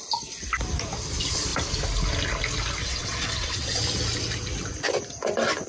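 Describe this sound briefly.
Metal spatula clinking and scraping against a metal wok.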